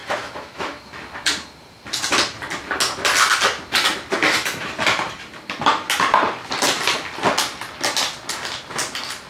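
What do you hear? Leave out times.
Empty plastic water bottle crinkling and crackling in quick, irregular snaps as a puppy chews, paws and pushes it around.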